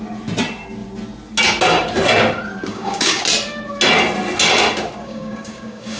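A stainless steel lid is lifted off a cooking pot and handled, with several sharp metal-on-metal clanks and scrapes from about one and a half seconds in, over about three seconds.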